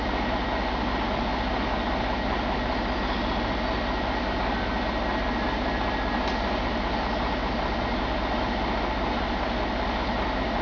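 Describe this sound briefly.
Mercedes-Benz MBE4000 12.8-litre inline-six diesel engine running steadily on a test stand at a constant speed, with no revving.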